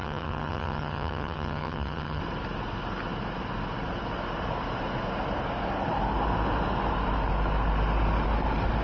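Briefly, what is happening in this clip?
Road traffic on the street, a steady run of vehicle noise.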